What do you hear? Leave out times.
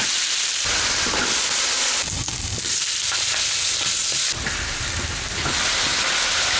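Food sizzling as it stir-fries in a large wok, with a metal ladle stirring and scraping through it. The sizzle changes level abruptly a few times.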